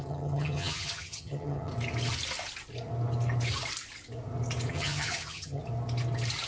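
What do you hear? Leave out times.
Panasonic 16 kg top-load washing machine agitating a load of jeans in its final rinse.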